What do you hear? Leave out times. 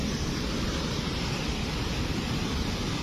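Steady loud rushing noise of muddy water and debris flowing down a collapsed hillside after a landslide, with low buffeting on the microphone.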